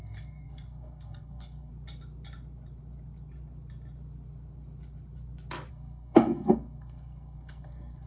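Light scattered ticking as a glass shaker jar is shaken over a cooking pot, then two or three sharp knocks about five and a half to six and a half seconds in, as things are set down on a table.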